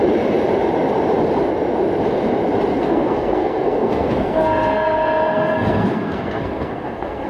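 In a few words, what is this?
train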